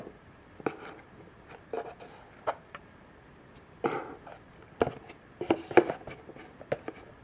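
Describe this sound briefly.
Cardboard box and paper inserts being handled: irregular scrapes, taps and rustles as the box lid is opened and a folded paper leaflet is pulled out and unfolded.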